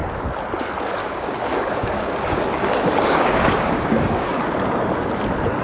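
Shallow sea water washing and lapping over a reef flat, with wind buffeting the microphone, as a steady rushing noise without pauses.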